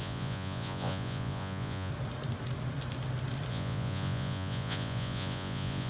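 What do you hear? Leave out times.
Yakimanjuu buns grilling: a faint, steady sizzle with scattered crackling ticks over a low hum.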